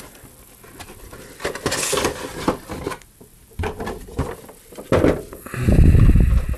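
Cardboard box being opened and its contents lifted out by hand: scraping and rustling of cardboard with scattered taps and knocks, and a loud low rumble of handling about five and a half seconds in.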